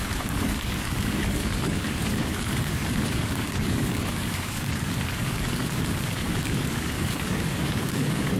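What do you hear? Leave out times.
Steady rain falling, with low rolls of thunder.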